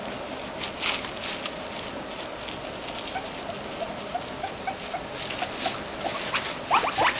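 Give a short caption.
Guinea pigs rummaging in hay and wood shavings and chewing, a dry crackly rustling.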